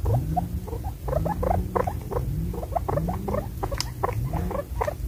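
Natal spurfowl pecking food off a wooden stump: a quick, irregular scatter of small taps and clicks. Under it, faint low rising notes recur about once a second.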